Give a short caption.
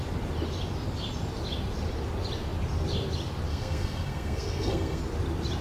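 Bird calls.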